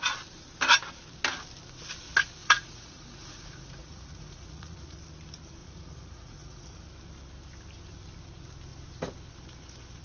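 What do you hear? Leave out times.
Yakisoba noodles frying in garlic sesame sauce on a Blackstone flat-top griddle, sizzling as they are stirred and scraped with two metal bench scrapers.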